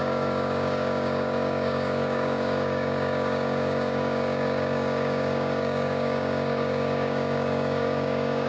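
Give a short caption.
MultiPro 3/4 HP electric air compressor running steadily under load as it fills its tank, after its motor's thermal protector has been loosened so it no longer cuts out when hot.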